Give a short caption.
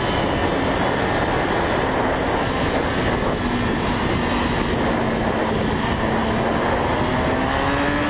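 Kawasaki ZX-6R sportbike's inline-four engine at speed on a race track, heard from an onboard camera under heavy wind noise.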